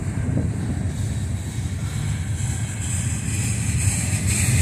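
Freight cars of a mixed freight train rolling past close by: a steady rumble of steel wheels on rail. A hiss builds up about halfway through.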